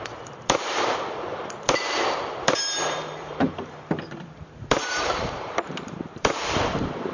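Springfield XDS .45 ACP pistol fired in a slow string of about six shots, roughly one to two seconds apart, with AR-500 steel plates clanging and ringing as they are hit; a couple of the shots miss the steel.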